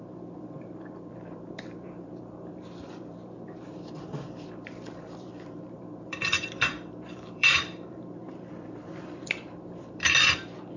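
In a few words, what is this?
cutlery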